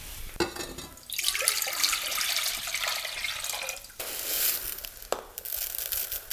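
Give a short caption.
Kitchen tap water running over jasmine rice in a mesh strainer and splashing into a stainless steel sink as the grains are rubbed by hand to rinse them.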